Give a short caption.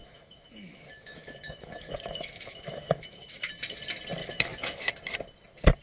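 Light metallic jingling and clinking on and off.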